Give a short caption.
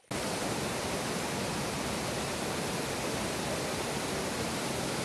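Waterfall close by.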